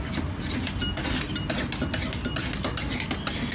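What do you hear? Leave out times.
Two metal spatulas rapidly chopping and scraping on a frozen steel ice pan as a chocolate ice cream base is mixed for rolled ice cream: a fast, continuous clatter of metal-on-metal clicks and taps.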